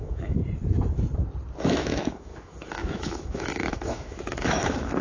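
Handling noise from a tool bag full of hand tools: rustling of the fabric and tools clinking as it is lifted and carried, then a sharp knock about four and a half seconds in as it is set down on the table.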